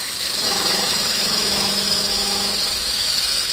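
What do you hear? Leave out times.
Woodturning lathe spinning a piece of ash while a tool or abrasive works the surface, giving a steady hiss with a few brief scrapes.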